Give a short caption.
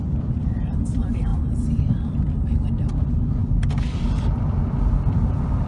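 Car cabin noise while driving: a steady low rumble from the tyres and engine, with scattered small clicks.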